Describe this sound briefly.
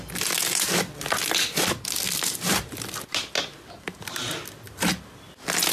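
Hands pressing and squeezing thick white slime, giving rapid trains of crackling clicks. After a cut, hands work clear slime packed with white foam beads.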